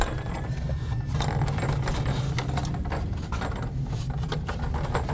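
Dual action pump running in a cistern during a test: a steady low rumble with irregular mechanical clicks and knocks over it.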